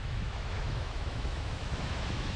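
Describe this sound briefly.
Wind buffeting the microphone in gusts over a steady rushing noise.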